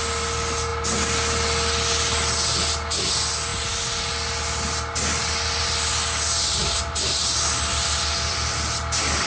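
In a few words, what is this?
spray gun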